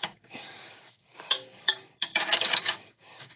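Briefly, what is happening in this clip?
Hand ratchet clicking in short bursts, with light metal clinks, as the nuts holding the exhaust to the turbo are worked loose.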